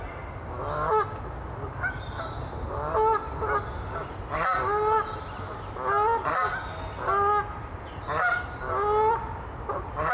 Soundscapes > Nature
A morning recording at Wolseley Nature Reserve, Staffordshire. Zoom H6 Studio, Mono. XY Mics.